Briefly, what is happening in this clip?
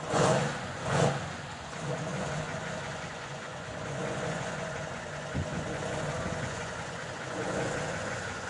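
Tatra 813 heavy truck's air-cooled V12 diesel running steadily at idle.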